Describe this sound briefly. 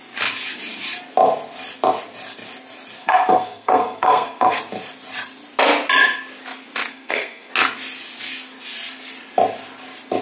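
Wooden rolling pin rolling dough out thin on a round wooden board, with irregular knocks and clacks of wood on wood.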